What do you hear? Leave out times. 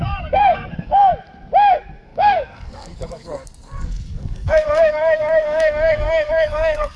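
Beagles baying on a rabbit's trail.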